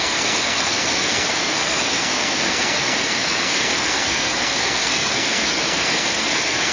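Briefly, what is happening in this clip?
Shallow stream running over rocks, a steady, unbroken rush of water splashing through a rocky riffle.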